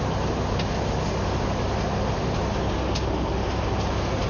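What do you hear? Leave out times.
A dump truck's diesel engine runs steadily in low gear under an asphalt milling machine, while asphalt grindings pour into the dump box and hit the front of it. A few sharp ticks stand out over the steady noise.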